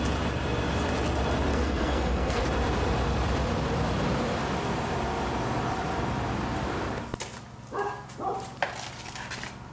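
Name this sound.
motor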